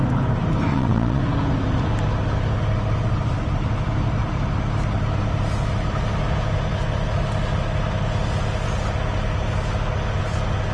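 Semi-truck diesel engine idling, a steady deep drone with an even hum.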